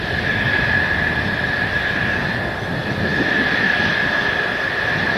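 Mitsubishi F-2 fighter jets' F110 turbofan engines running at idle: a steady high whine over a low rumble.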